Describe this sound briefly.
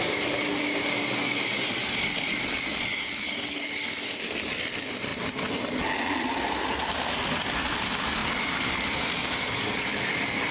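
Märklin model train running on the layout's track: a steady mechanical hum and rumble with a thin high whine over it and a lower tone that comes and goes.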